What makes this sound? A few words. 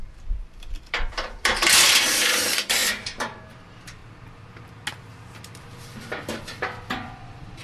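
electric ratchet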